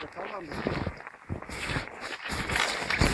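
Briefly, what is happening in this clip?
Footsteps wading through deep, knee-high snow: an irregular run of soft crunching, swishing steps, with snow-laden branches brushing against the walker.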